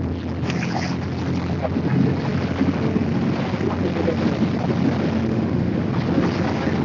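A small boat under way: its motor running steadily, with water splashing along the hull and wind buffeting the microphone.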